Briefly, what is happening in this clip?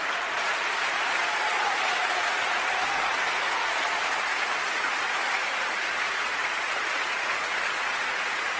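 Large audience applauding a solo piano performance.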